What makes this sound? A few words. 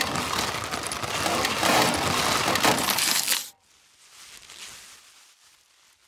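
bottles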